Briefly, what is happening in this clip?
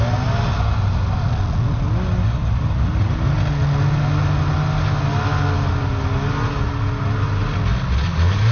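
Snowmobile engines running: a steady idle underneath.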